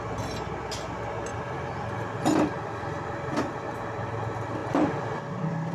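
Two sharp metallic knocks about two and a half seconds apart, with a fainter one between them: the tack-welded steel pieces being handled and set against the work table.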